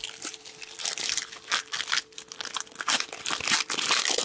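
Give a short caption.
Foil trading-card pack wrappers crinkling and tearing as packs are opened, with cards handled and set down on the table. It comes in repeated bursts.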